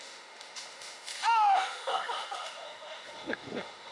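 Water blasters firing in a duel, with spray hitting a person; about one and a half seconds in comes a sharp cry with a falling pitch as the water strikes, and a laugh near the end.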